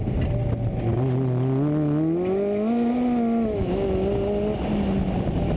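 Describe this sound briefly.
Engine of an open-top roadster driven hard on a cone course, heard from the cockpit. The revs climb and fall again and again as the car accelerates and slows through the turns.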